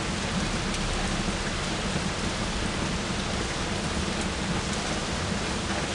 Avenue Jean Jaures, Paris, France - pluie confinée du balcon
Labour day ORTF recording from balcony during confinement, rain and drops on the balcony
France métropolitaine, France